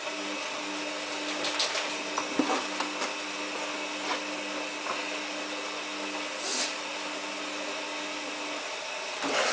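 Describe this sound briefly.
Samsung WF8804RP front-loading washing machine tumbling a load in its pre-wash, with a few soft knocks from the drum.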